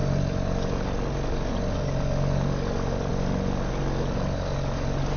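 Evinrude outboard motor running steadily at trolling speed, an even low drone that does not change pitch, over a hiss of wind and water.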